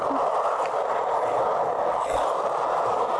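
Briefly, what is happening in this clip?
Skateboard rolling across concrete on bare Hello steel bearings with no wheels fitted, giving a loud, steady, grinding rumble.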